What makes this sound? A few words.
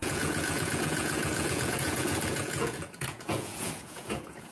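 sewing machine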